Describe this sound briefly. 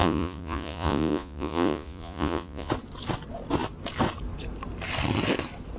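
A person biting and chewing chunks of refrozen foam ice close to the microphone, with many sharp crunches in quick succession.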